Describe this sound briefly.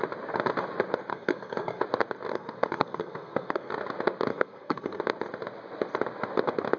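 Fireworks crackling: a dense, continuous stream of rapid pops.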